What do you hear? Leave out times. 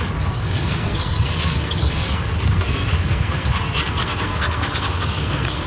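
A dog panting, over a steady low rumble.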